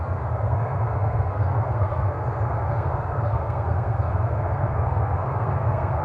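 Embraer E195 airliner's twin turbofan jet engines at takeoff thrust during the takeoff roll, a steady deep rumble with a hiss above it.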